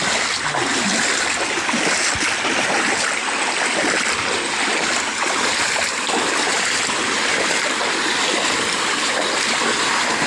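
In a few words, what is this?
stream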